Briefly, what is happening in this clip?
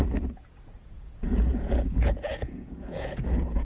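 Muffled underwater rumbling and knocking in irregular bursts, from a spearfisher's movement and the handling of the speargun, picked up by the diver's camera underwater.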